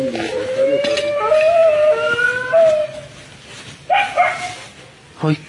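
Dogs howling: a long drawn-out howl of about three seconds, rising slightly in pitch, with a second howl overlapping it, then a shorter call about three and a half seconds in.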